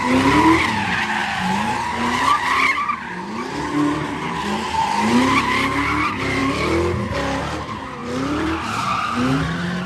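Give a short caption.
Cars doing donuts on pavement.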